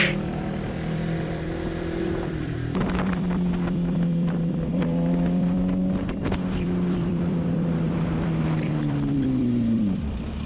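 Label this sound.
motorcycle engine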